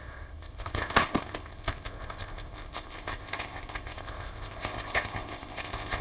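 A stiff paintbrush scrubbing dirt off the plastic suspension arm of an RC buggy: a run of quick, irregular scratchy brush strokes with small clicks, over a low steady hum.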